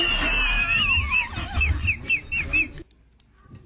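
A high-pitched, wavering squeal, then a quick run of short yelping calls, about six in a second, cut off abruptly about three seconds in.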